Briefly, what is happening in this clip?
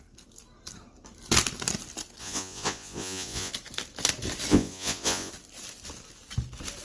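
Cardboard jersey box being handled and opened.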